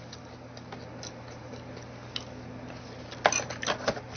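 Close-up eating sounds: a cluster of sharp crackling clicks about three and a half seconds in, over a steady low hum.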